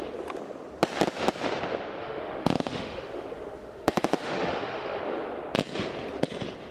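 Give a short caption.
Aerial firework shells bursting one after another, each sharp bang trailing off.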